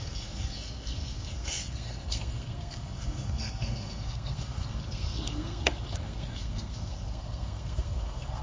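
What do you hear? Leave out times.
Outdoor lakeside ambience.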